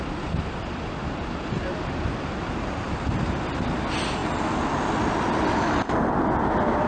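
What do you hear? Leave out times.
Buses and road traffic running past.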